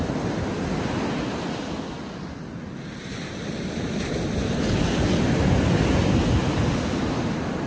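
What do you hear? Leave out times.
Sea surf breaking and washing up a sandy beach, rising and falling in slow surges.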